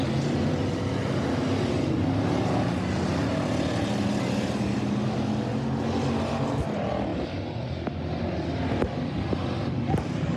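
Several stock car engines running loud at once, their pitch shifting as the cars race round the track, with a few sharp knocks in the second half.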